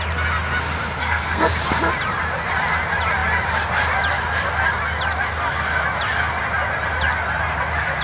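A large flock of Canada geese honking continuously, many calls overlapping, as the flock takes flight after being flushed by a dog.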